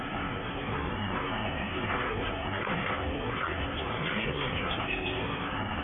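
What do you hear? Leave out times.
Sambar stag moving in a muddy wallow and lying down in it: a few short splashes and sloshes of mud and water.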